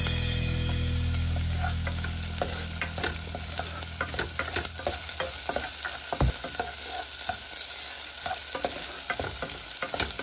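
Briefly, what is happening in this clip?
Chopped onion and garlic sizzling in oil in a pot, stirred with a spoon that clicks and scrapes against the pot many times.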